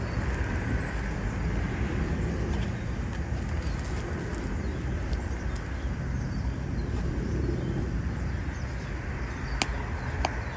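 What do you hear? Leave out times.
Steady low outdoor rumble.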